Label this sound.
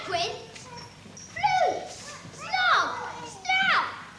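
child voice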